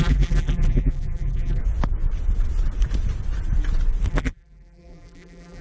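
Loud rumbling and irregular clicking and scraping right on the camera's microphone, the noise of the mic being rubbed, buffeted or handled while walking. It cuts off suddenly about four and a half seconds in, leaving faint voices.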